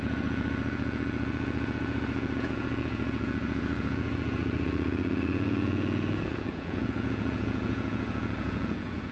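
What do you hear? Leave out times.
Triumph Scrambler 1200 XC's 1200 cc parallel-twin engine running while the bike is ridden at city speed. The revs rise and fall several times as the throttle opens and closes and the gears change.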